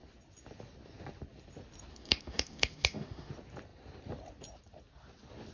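A small dog digging and nosing at a duvet on a bed: bedding rustling, with a quick run of four sharp clicks a little before the middle.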